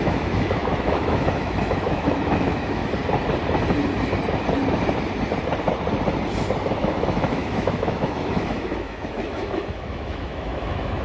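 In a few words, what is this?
train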